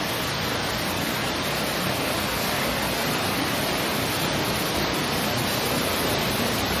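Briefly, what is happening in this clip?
Heavy rain pouring down with rushing floodwater.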